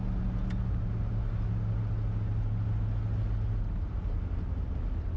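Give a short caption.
1957 Ford Thunderbird's Y-block V8 engine running as the car is driven.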